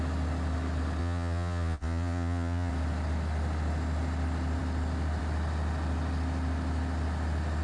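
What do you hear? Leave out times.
Mack C-125 fire pumper's diesel engine running steadily under load, driving the pump while drafting, mixed with the rushing hiss of water shooting from the deck gun and hose stream.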